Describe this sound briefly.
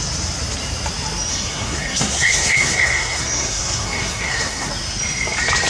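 Outdoor ambience of birds chirping and insects calling.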